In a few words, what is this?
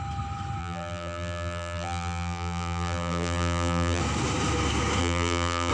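crossing alarm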